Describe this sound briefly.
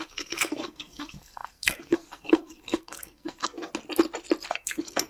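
Close-miked eating of spicy beef-brisket soup with noodles: steady wet chewing and smacking, broken by four long slurps of noodles and broth from a wooden spoon.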